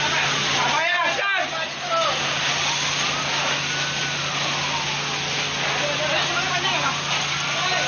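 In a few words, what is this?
siren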